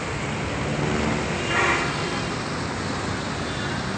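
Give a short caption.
Road traffic on a wet road: a steady hiss of tyres and rumble of engines as trucks and other vehicles pass.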